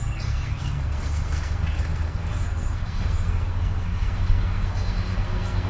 poems garden, Via Pasquale Besenghi, Trieste, Italy - could be secret garden
overgrown garden, trees and abandoned, fenced well, birds and mosquitoes allover ...